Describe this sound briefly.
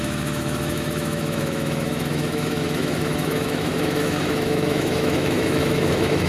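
Small helicopter running on its landing pad, a steady engine and rotor hum that slowly grows louder.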